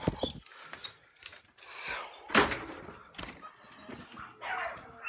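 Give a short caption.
A dog barking in the house, mixed with knocks and thumps as a door is opened and the phone is handled.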